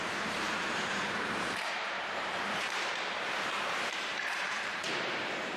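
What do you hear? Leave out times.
Ice rink sound: a steady hiss with recurring swells of hockey skate blades scraping the ice and a few sharp knocks.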